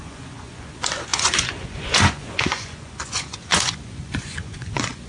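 Fishing tackle packaging being handled and set down on carpet: plastic packs and small lure boxes crinkling, with a few sharp clicks and taps, the clearest about two, three and a half, and five seconds in.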